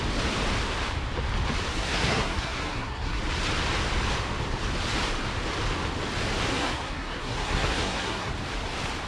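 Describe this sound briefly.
Wind buffeting the microphone over the rush and splash of water along the hull of a Westsail 32 sailboat under sail.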